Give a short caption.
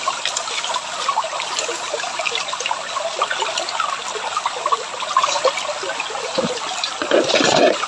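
Small stream trickling steadily, with faint crackling and rustling of wet leaves and nylon mesh as hands sort through a hand net.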